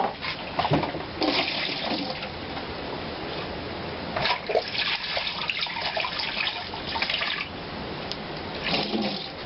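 Water poured from a plastic dipper, splashing into a plastic basin in a steel sink as fish is rinsed. Louder splashing comes in stretches, with a few sharp knocks near the end.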